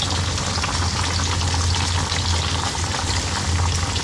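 Small fish frying in oil in a wok, a dense steady crackle, together with a pot of soup boiling hard on the next burner, over a steady low hum.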